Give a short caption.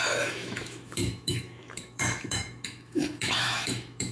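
Metal fork clinking and scraping against a ceramic bowl in quick, irregular strokes while the last of the macaroni is scooped up.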